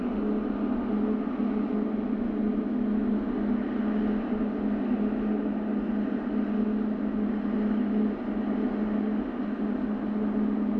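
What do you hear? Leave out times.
Jet aircraft engines running steadily at low power, a constant drone with a strong low hum.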